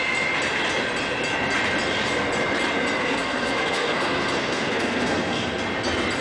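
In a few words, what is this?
freight train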